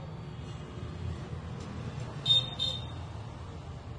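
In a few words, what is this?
ATM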